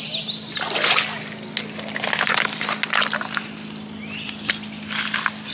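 Water sloshing and splashing in rocky shallows where carp are held on a line, with a cluster of sharp splashes about two to three seconds in. A steady low hum runs underneath.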